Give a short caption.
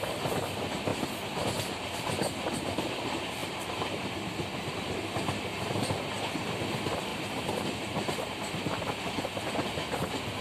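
Running noise of an express passenger train at speed, heard through an open coach door.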